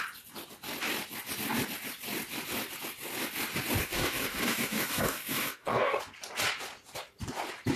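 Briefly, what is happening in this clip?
Intermittent rustling and crinkling of a wallpaper sheet being handled and folded, with scattered sharp knocks.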